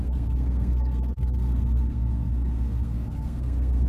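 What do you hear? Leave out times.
Boat engine running steadily at constant speed: a deep, even hum with a faint steady whine above it.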